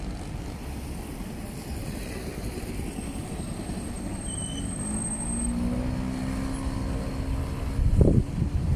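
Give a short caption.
Road traffic at a roundabout: cars and motorbikes passing with a steady low rumble.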